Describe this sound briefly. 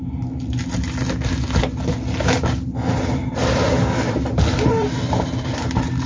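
Plastic packaging crinkling and tearing as a bubble mailer and the plastic sleeve inside it are opened and handled.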